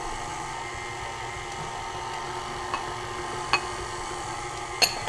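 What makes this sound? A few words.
stand mixer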